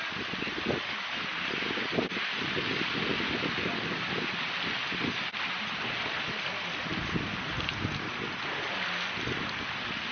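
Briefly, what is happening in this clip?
Steady, rain-like splashing of water falling from a swimming pool's mushroom fountain, with gusty wind on the microphone.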